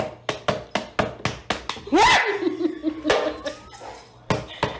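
Rapid, evenly spaced knocking, about four knocks a second. About two seconds in it is broken by a woman's excited shriek that rises and is held for about a second, and the knocking resumes near the end.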